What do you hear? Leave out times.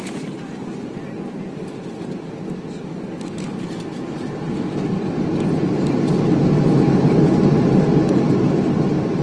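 Airbus A340-600 jet noise heard inside the cabin during the landing rollout.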